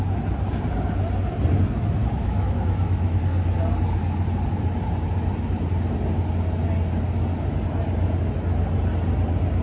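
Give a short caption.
Interior of a P3010 light rail car running at speed between stations: a steady low rumble of the wheels on the track.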